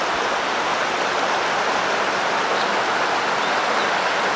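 Shallow mountain stream flowing steadily over a rocky riverbed.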